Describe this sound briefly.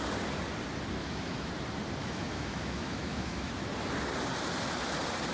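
Waterfall cascading over rocks, a steady rushing of water.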